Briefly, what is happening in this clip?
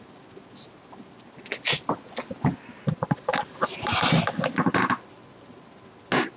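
Scattered light clicks and scratches.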